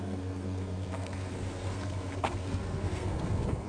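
A low, steady engine hum, with two faint clicks about a second and two and a half seconds in. Wind rumble on the microphone grows near the end.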